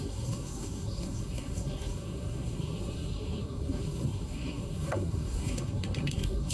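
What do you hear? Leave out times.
Steady low outdoor background rumble with a few faint light clicks as a compression gauge's brass hose adapter is handled and threaded into a spark plug hole by hand.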